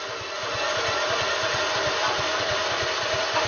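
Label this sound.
generator starter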